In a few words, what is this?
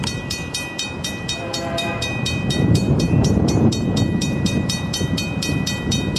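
train horn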